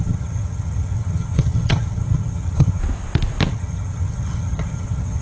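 Soccer balls being kicked, caught and bounced: a handful of sharp thuds, the loudest about two seconds in.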